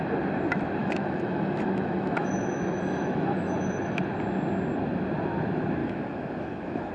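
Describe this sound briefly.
Fast fire-rescue boat running at speed.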